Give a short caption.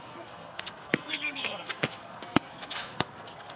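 A basketball bouncing and being played on an outdoor concrete court: irregular sharp thuds and knocks, with players' voices calling out now and then.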